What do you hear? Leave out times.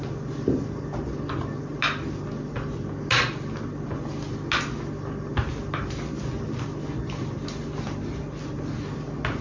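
Rolling pin working pastry dough on a glass worktop: scattered sharp clicks and taps.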